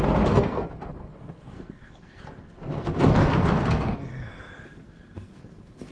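Corrugated metal roll-up door rattling as it is hauled along its track, then a second loud rattling run about three seconds later.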